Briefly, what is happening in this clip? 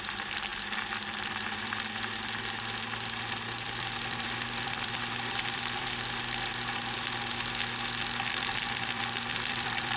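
Scooter engine running steadily while the scooter cruises at an even speed.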